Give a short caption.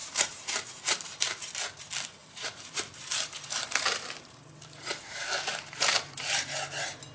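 Kitchen knife sawing back and forth through a crisp toasted sandwich on a wooden cutting board.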